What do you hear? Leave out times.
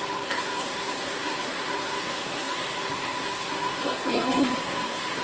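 Truck-mounted crane's drive running with a steady hum and whine while a chain-slung stack of steel test weights is lowered.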